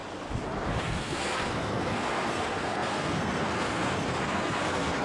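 Wind buffeting the microphone over the wash of open-ocean water, growing gradually louder.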